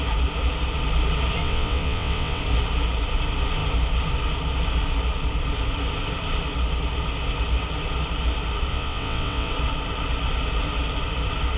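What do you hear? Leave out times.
Motor scooter riding steadily along a road, heard from a helmet-mounted camera: a constant low wind rumble on the microphone with the engine's steady running underneath.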